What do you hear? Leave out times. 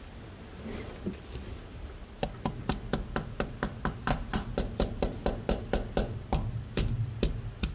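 Small metal revolver parts being handled: a Bulldog pocket revolver's cylinder knocked and clicked into its frame.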